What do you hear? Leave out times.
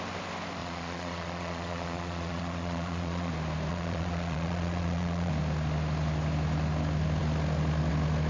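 Magni Gyro M21 Aurora gyroplane's Rotax 914 Turbo engine and pusher propeller running steadily on the ground.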